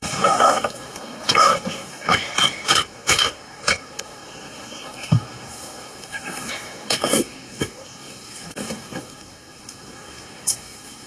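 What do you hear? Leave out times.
Metal pot lids and dishes clinking and clattering.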